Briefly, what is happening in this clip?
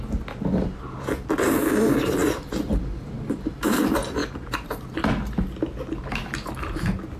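Close-miked eating of beef bone marrow: a metal spoon clicking and scraping against split beef bones, and chewing.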